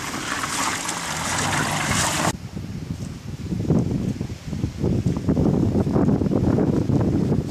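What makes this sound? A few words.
wind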